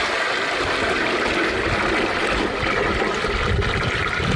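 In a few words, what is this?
pouring water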